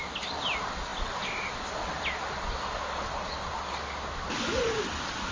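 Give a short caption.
Outdoor background noise with scattered short bird chirps, several quick downward-sliding notes.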